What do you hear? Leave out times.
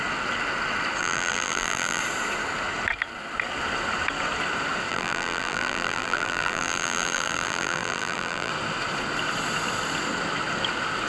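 Underwater sound picked up through a dive camera's housing: a steady hiss.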